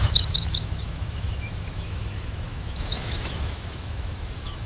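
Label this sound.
birds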